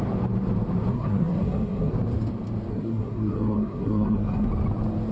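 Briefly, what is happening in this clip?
Alfa Romeo 4C's turbocharged 1750 cc direct-injection four-cylinder engine being driven hard on track. Its pitch climbs under acceleration and drops sharply at several gear changes.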